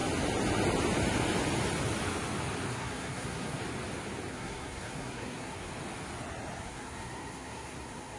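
Sea surf washing against the shore, a steady rushing wash that swells about a second in and then slowly eases off.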